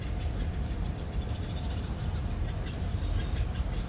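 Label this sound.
bird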